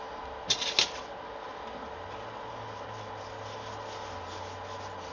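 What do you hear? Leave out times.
A sheet of paper rustling and rubbing as it is slid between a 3D printer's nozzle and build plate to feel the gap during bed levelling.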